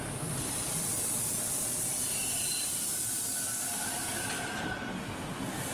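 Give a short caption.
TTC T-1 subway train running over curved track and switches, its steel wheels squealing in shifting high tones that come and go, over the rumble of the cars on the rails.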